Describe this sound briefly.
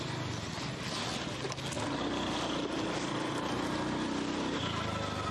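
Motor vehicle engine running as it travels along a road, its pitch shifting a couple of times as the speed changes.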